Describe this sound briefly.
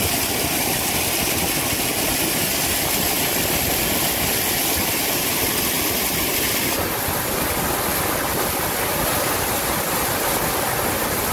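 Sea surf breaking and washing over a rocky, pebbly shore: a steady rush of waves.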